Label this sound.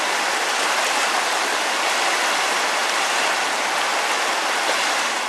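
river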